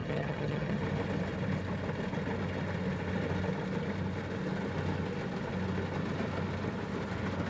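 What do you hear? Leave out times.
Kubota DC-70 Plus rice combine harvester running as it cuts and threshes: a steady low diesel engine hum under a broad noise from the cutting and threshing machinery.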